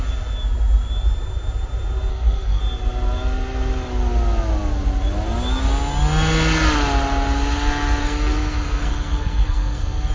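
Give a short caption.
Motor and propeller of a radio-controlled paramotor in flight, a buzzing whine whose pitch dips and rises again and again with the throttle.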